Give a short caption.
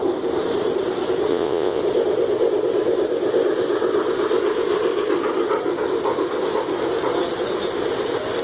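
Model trains running close by on a layout, a steady rumble and clatter of metal wheels on track.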